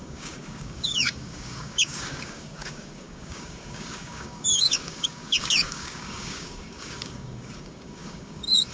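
Fishing reel squeaking as its handle is cranked during a retrieve: short, high squeaks in small clusters, the sign of a dry reel that needs oil.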